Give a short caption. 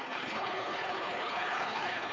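DeWalt table saw running steadily while ripping mahogany, its tone wavering slightly as the wood is fed through.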